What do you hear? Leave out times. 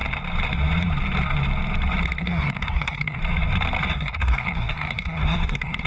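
BMW F800GS motorcycle's parallel-twin engine running steadily while riding on a gravel track.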